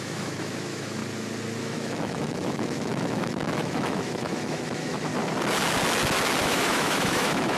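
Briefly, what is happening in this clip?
Powerboat engines running at speed with a steady hum, water rushing along the hull.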